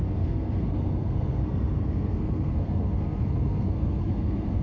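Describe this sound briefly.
Steady low rumble of a Ford F-250 pickup's engine and tyres on a snow-packed road, heard inside the cab.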